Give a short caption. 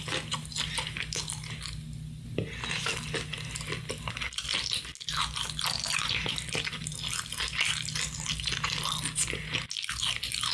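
Crisp fried breaded crust of a Kodano long cheese stick crunching as it is bitten, broken and chewed, in repeated stretches of dense crackling.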